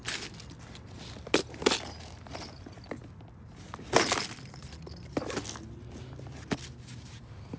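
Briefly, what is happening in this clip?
A clear plastic tackle box being pulled from a nylon tackle bag and handled: a series of short rustles, scrapes and plastic knocks.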